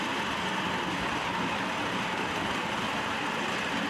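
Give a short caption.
A 5-inch gauge live steam locomotive and its riding car running along the track at speed, heard from the car. The running noise of wheels on rail and the locomotive is loud and steady throughout.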